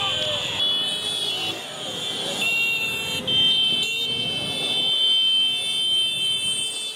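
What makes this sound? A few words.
siren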